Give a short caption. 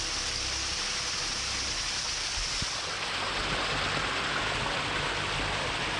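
A small creek pouring and splashing over rocks beneath an overhanging shelf of snow and ice, heard close up as a steady rush of running water.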